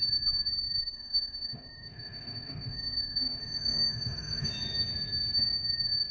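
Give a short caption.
Covered steel-coil freight wagons rolling slowly past, their wheels giving a steady high-pitched squeal over a low rumble, with a few brief scraping flare-ups.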